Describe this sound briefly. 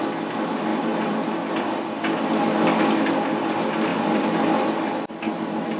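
Boxford metal lathe running under power, its gear train and lead screw driving the carriage while a single-point boring tool screw-cuts an internal thread in a brass nut; a steady mechanical whine and rattle.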